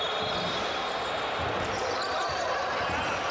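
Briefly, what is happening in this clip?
Basketball bouncing on a hardwood gym floor, with voices echoing around a large hall.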